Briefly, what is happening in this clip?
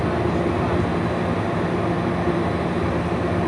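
CAF light rail train cars rolling slowly past through a level crossing: a steady hum of the train with a few low tones under the noise of the wheels on the rails.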